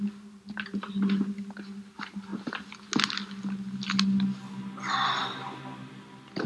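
A man's scuffling movement: clothing rustling and small knocks as he pulls back from a struggle and stands, with a heavy breath about four and a half seconds in, over a low steady hum.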